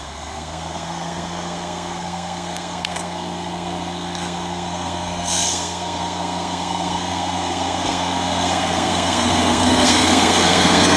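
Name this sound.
diesel railcar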